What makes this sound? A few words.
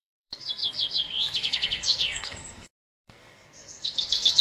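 songbird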